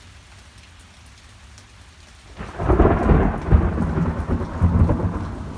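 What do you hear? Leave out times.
Steady rain falling in a thunderstorm.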